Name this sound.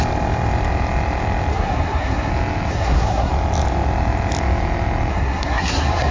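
fish splashing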